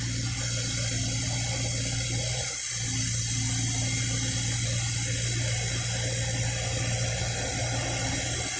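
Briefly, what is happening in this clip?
Excavator's diesel engine running with a steady low hum, dropping out briefly a few times, under a constant rushing hiss like running water.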